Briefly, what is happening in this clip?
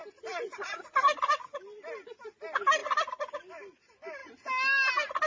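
White domestic turkey gobbling repeatedly, in several loud warbling bouts.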